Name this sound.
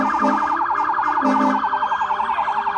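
siren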